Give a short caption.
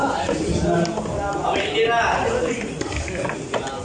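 People talking indistinctly, with a few light knocks.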